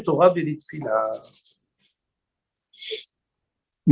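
A man speaking in French that stops about one and a half seconds in, followed by a pause broken only by a short, soft hiss near three seconds.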